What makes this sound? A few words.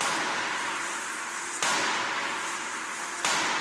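forging hammer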